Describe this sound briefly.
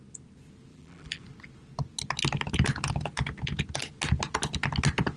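Typing on a computer keyboard: a few single clicks.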